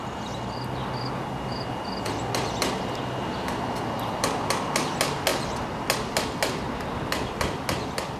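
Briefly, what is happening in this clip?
Outdoor station-platform ambience.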